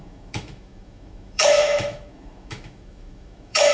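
Light clicks from laptop keys, and twice a short, loud hit with a ringing tone in it, about two seconds apart.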